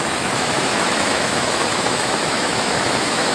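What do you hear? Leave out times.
Heavy monsoon rain pouring down onto floodwater, a dense steady hiss.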